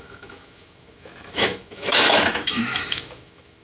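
Metal clatter of hand tools and parts being handled at a riding mower's shift lever shaft: a faint scrape, then a louder clatter about two seconds in that lasts about a second.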